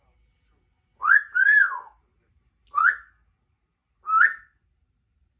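Congo African grey parrot whistling four short notes. The first two run together as a rising note and then a rise-and-fall, followed by two more rising notes about a second and a half apart.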